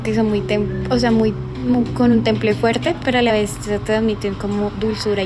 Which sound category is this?
Speech > Conversation / Crowd